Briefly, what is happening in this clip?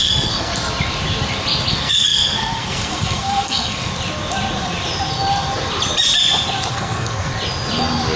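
Birds chirping in the background, with three loud, short, shrill calls standing out.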